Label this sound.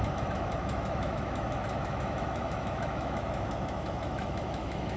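locomotive engine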